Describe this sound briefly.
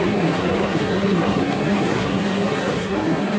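A long freight train of coal cars rolling past, with steady wheel-on-rail noise throughout.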